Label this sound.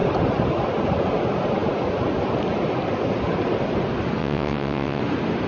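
river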